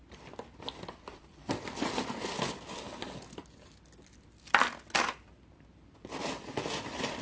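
Plastic snack bag crinkling as a hand rummages inside it, in two stretches, with two short sharp crackles between them.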